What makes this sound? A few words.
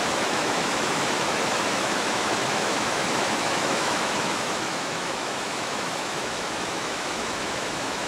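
waterfall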